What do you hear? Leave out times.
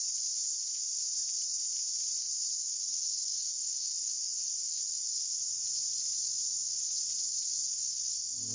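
Cicadas singing in a dense chorus: a loud, steady, high-pitched hiss that does not break.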